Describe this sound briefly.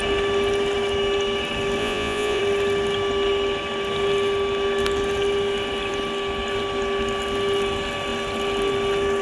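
Two sharp knocks.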